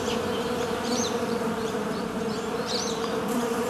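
A swarm of bees buzzing in a steady, even hum.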